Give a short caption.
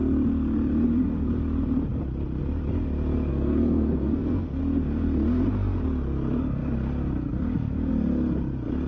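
2013 Honda CRF450R's four-stroke single-cylinder engine running under load on a dirt trail, its revs rising and falling with the throttle, picked up by a helmet-mounted camera.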